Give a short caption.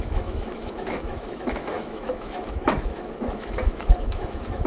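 Thick tamarind paste simmering in a stainless steel pan, with irregular soft pops and plops from bursting bubbles and a wooden spatula stirring and scraping through it; the paste has cooked down to a thick consistency.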